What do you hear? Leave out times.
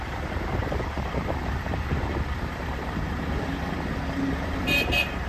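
Heavy diesel equipment running at an excavation site: a steady low engine rumble, with wind on the microphone.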